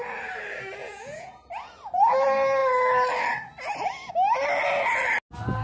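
Toddler crying: three long cries with short breaks between them. About five and a half seconds in, the crying cuts off sharply.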